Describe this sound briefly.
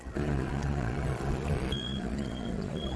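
Wind rumbling on the microphone.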